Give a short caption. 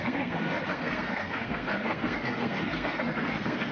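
Diesel-hauled express passenger train passing close at speed without stopping.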